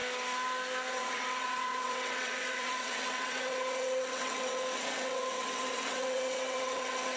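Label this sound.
immersion blender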